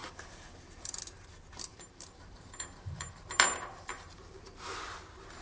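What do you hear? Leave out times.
Scattered small metallic clicks and clinks of a hand tool and steel bolts as the bolts are taken out of a timing-belt wheel cover.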